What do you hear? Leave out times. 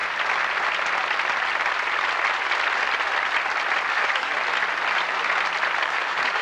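Theatre audience applauding steadily in a long, dense ovation for a solo dance performance.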